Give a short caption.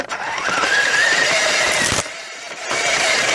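Electric motor and gearbox of a Nikko radio-controlled toy dump truck whining as it drives, its pitch rising and falling with the throttle and dropping away briefly several times, over a rattly noise of the truck rolling.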